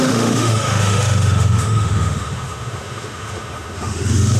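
Motor vehicle engine running close by in street traffic, its low hum swelling near the start and again near the end.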